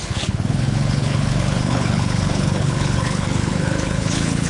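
A small engine running steadily with a rapid even pulse, getting louder about half a second in.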